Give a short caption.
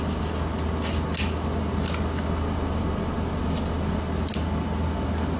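A few faint small clicks of a screwdriver and metal parts as a laptop's fan and heat-sink screws are freed and the heat sink is handled, over a steady low hum.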